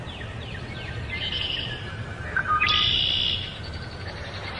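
Birds calling: a quick run of short falling notes, then a brighter, louder call about two and a half seconds in, over a steady background hiss.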